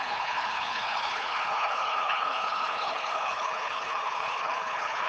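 Model diesel locomotive, a Freightliner Class 70 in OO gauge, running slowly with its sound decoder playing a steady diesel engine note through the model's small speaker.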